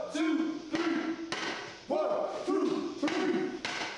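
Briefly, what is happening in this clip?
Marching drumline of snare and bass drums playing a repeated cadence.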